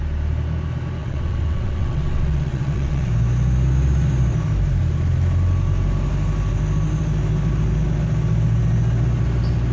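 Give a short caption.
Diesel engine and exhaust of a Wright StreetDeck double-decker bus under way, heard from the upper deck: a steady low rumble with a blowing exhaust, meaning an exhaust leak.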